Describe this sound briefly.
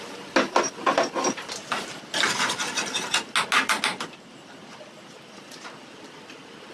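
Irregular kitchen clinks and knocks: a utensil against an aluminium wok of simmering ground pork, and a knife chopping on a wooden cutting board.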